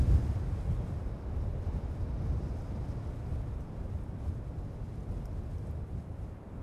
Hilary Wilson keeps Rough Fell sheep and has written a book about hill farming. She has collected a lot of oral histories of hill farmers in Cumbria, and is very keen on the Rough Fell sheep and the whole way of life that surrounds farming this breed in the Lake District. This is the sound of the wind on her farm, which I think does a great job of evoking all the reasons why the Rough Fell sheep needs such a thick, coarse fleece to protect it from the elements.
Cumbria, UK, 3 January 2012, 15:00